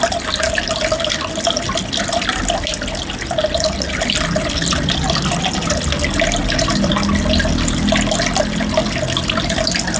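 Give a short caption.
Aquarium water running steadily: a continuous trickling, bubbling wash with fine crackling ticks and a wavering mid-pitched gurgle.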